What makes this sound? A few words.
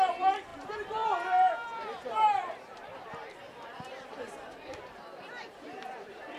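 shouting voices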